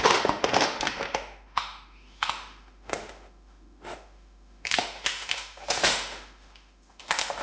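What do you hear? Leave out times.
Plastic rice paper packaging crinkling and rustling as it is handled and pulled open, in irregular bursts with scattered taps and knocks.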